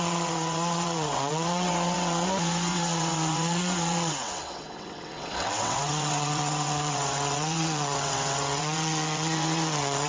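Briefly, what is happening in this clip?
Small two-stroke top-handle chainsaw, an Echo 2511, running at high revs while carving into a log. The engine note wavers and dips as the chain bites into the wood.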